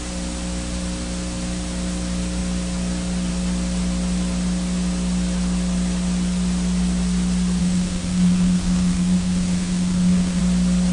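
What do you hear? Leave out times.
Steady electrical hum made of a strong low tone with a deeper rumble and fainter overtones, unchanging throughout. This is the audio-line hum of blank videotape playing back with no programme sound recorded.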